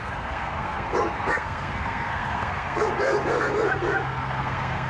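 Short animal calls, each rising and falling in pitch: one at the start, two more about a second in, then a quick run of about five near the end. Under them runs a steady noisy background, joined about three seconds in by a low steady hum.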